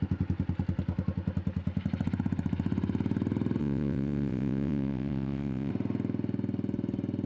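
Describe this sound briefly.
Apollo 125cc pit bike's single-cylinder four-stroke engine running under throttle as it is ridden.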